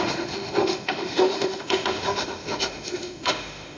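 Chalk writing on a blackboard: short scratchy strokes broken by sharp taps of the chalk against the board, the loudest taps about two and three and a half seconds in.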